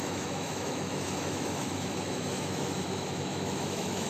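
Passenger ship Tomaj's engines running as it pulls away from the harbour: a steady low drone under an even hiss.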